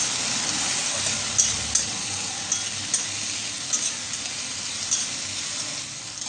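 Sliced onions sizzling in mustard oil in a kadai, stirred with a metal spatula that scrapes and taps against the pan every second or so.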